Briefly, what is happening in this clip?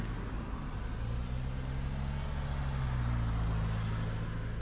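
Steady low rumble of a vehicle, with a voice in the background.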